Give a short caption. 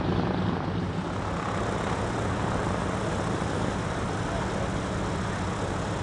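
Piston propeller aircraft engine noise on an airfield ramp, a steady drone.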